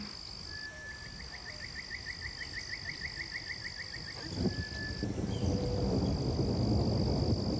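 Rainforest ambience of frogs and insects calling: a steady high-pitched trill and a rapid pulsed call of about five to six pulses a second that lasts a few seconds. A low rushing noise joins about halfway through.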